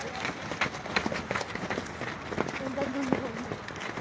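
A group running on a dirt ground: many quick, uneven footfalls, with voices in the background and a brief call about three seconds in.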